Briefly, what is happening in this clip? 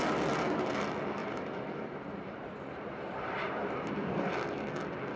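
F-16 fighter jet's single jet engine passing.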